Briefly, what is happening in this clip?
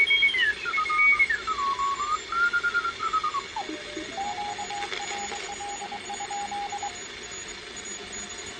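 Vintage valve communications receiver being tuned: whistling tones glide down in pitch as the dial turns, settling into a steady, broken tone over background hiss.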